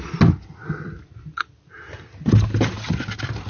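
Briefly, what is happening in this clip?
Plastic tubs and canisters being knocked and shifted about.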